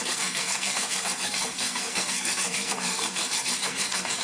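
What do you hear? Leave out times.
2000-watt handheld laser rust cleaner working over rusted steel parts, a steady buzzing hiss.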